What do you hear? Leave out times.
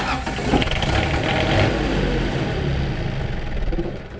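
A boat's marine generator engine being cranked.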